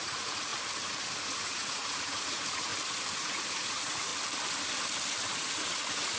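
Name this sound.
stream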